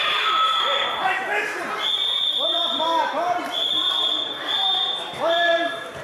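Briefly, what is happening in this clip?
Voices shouting in a large sports hall during a wrestling bout.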